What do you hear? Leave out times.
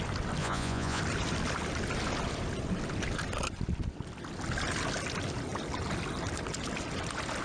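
Wind buffeting the microphone over rushing river water, with irregular splashes from a hooked smallmouth bass being played in at the water's edge.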